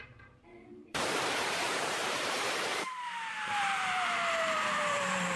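Compressed-air blow gun hissing in a loud burst of about two seconds, spinning up a metal fidget spinner. When the air cuts off, the spinner's bearing whirs on with a steady whine whose pitch falls smoothly as it slows down.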